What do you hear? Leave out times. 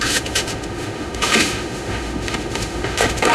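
A plastic capsule egg clicks open.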